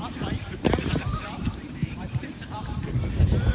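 Distant voices of young players calling out on an open pitch, over low wind rumble on the microphone, with a sharp knock about half a second in.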